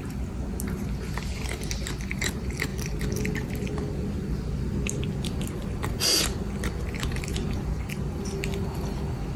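A lynx point Siamese cat biting and chewing blades of potted cat grass: soft, irregular crunching and small clicks, with one louder crunch about five and a half seconds in.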